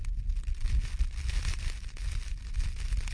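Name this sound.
wind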